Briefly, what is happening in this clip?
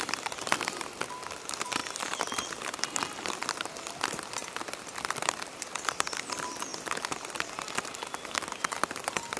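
Rain falling.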